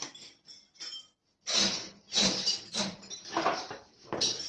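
Irregular metallic clanks and clinks from steel tools and parts being handled on a strapping-clip making machine while its mold is being adjusted.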